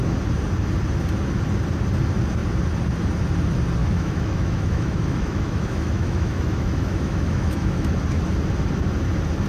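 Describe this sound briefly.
Steady low rumble of a Boeing 787-9 airliner's jet engines and airflow.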